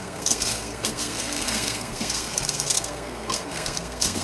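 Wooden spoon stirring uncooked macaroni with diced carrots and hotdog pieces frying in oil in a stainless steel pot: a light sizzle with scraping and a few sharp clicks of the spoon against the pot.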